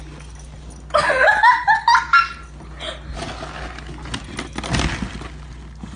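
A person laughing in a quick run of high bursts, followed by small clicks and rustling as a dog roots through a kitchen trash can.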